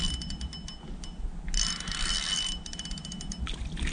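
Spinning reel being cranked to wind in a hooked fish: quick clicking of the reel's gears with a faint whine, in short spells with brief pauses between them.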